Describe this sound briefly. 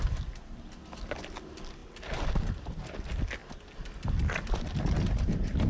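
A mountain bike being walked down a rocky trail: footsteps and the bike knocking and rattling over rock, with a low rumble of handling on the helmet-mounted microphone.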